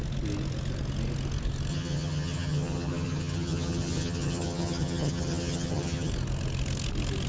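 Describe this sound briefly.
Propeller-driven piston aircraft engine running steadily with a constant low drone, with faint voices underneath.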